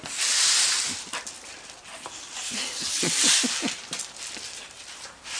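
A broom sweeping, two long strokes about a second each: one near the start and one around the middle, with scattered small clicks.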